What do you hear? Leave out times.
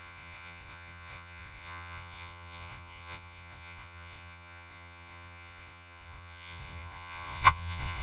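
Low steady wind and water noise aboard a small sailing dinghy.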